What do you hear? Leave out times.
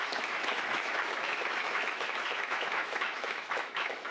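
Audience applauding.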